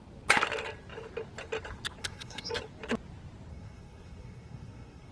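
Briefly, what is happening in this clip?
Handling noise from a string-and-can trap being set.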